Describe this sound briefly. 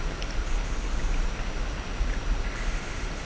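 Water rippling and splashing around a canoe as it moves through shallow river riffles.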